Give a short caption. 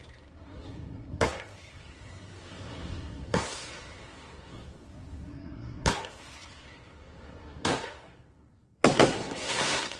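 Consumer aerial firework cake firing in sequence.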